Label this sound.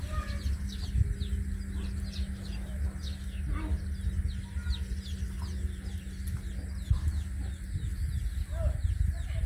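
animal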